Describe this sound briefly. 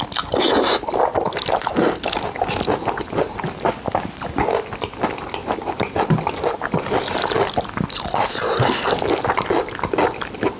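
Close-miked eating of jjajang noodles in black bean sauce: wet, smacking chewing with many small clicks, broken by several louder slurps as noodles are drawn into the mouth.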